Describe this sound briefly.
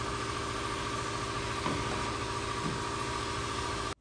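Compressed-air blow gun blasting dirt out of a truck cab.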